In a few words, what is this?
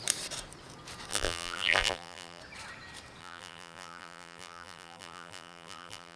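knife, bird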